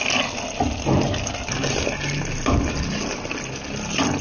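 A spatula stirring minced-beef keema with sliced onions, bell pepper and green chillies in a pot, the mixture frying with a soft sizzle. The spatula knocks against the pot twice, in the second half.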